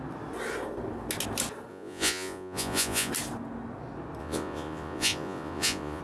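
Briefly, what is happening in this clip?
Small magnetic balls clicking sharply as they snap onto one another, one at a time at an irregular pace, with quick runs of several clicks in a row.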